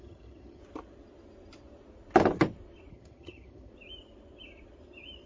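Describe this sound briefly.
Small birds chirping in short repeated phrases outdoors.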